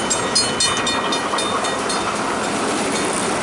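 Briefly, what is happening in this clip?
Miniature ride-on train running along its track with a steady rumble and rail noise.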